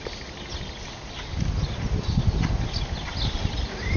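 A horse's hooves thudding on a sand arena surface at canter. The thuds are soft at first and grow louder from about one and a half seconds in as the horse comes nearer.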